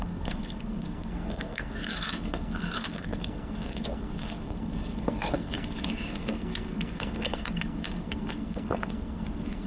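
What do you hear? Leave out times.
Close-miked eating of fresh strawberries.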